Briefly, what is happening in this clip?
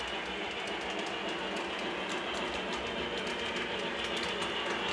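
Lionel Santa Fe 3751 O-gauge steam locomotive model and its streamlined passenger cars running over three-rail track: a steady mechanical rumble with fine clicking from the wheels, growing slowly louder as the train nears.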